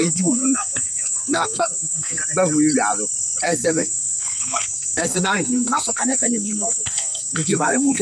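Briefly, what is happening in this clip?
Crickets chirping in a steady, high-pitched chorus that runs unbroken under the talk.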